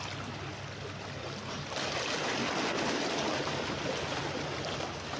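Small waves washing and lapping at the water's edge, with one louder surge of water about two seconds in that lasts over a second and fades, over a faint low hum.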